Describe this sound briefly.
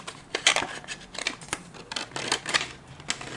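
Paper banknotes crackling and rustling in the hands as a folded $20 bill is slipped into a paper cash envelope.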